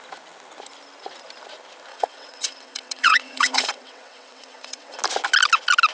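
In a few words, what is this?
squeak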